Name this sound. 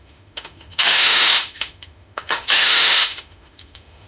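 power drill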